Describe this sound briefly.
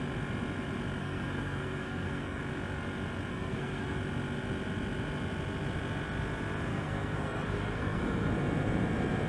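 Ducati 1199 Panigale S's 1198 cc Superquadro L-twin engine running while the bike is ridden down the road, its note holding fairly steady with small rises and falls in pitch.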